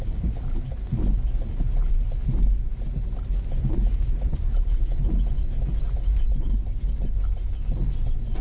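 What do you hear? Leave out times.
Steady low rumble of a vehicle being driven along a road, with irregular knocks and bumps throughout.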